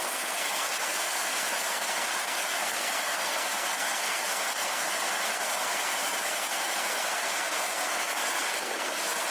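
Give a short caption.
1924 Wood Brothers grain thresher running steadily under load while threshing grain, driven by a tractor engine through a long flat belt.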